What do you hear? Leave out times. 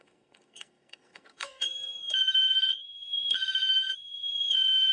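Fire alarm signal from a releasing panel in alarm after its manual pull station is pulled.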